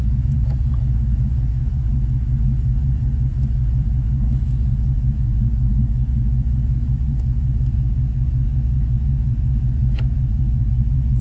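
Chevy 350 small-block V8 idling steadily, heard from inside the truck's cab, with one sharp click about ten seconds in.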